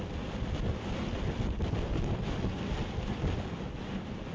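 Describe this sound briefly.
Heavy rain and strong wind on an outdoor webcam microphone: a loud, steady hiss of rain over a low rumble of wind buffeting the microphone.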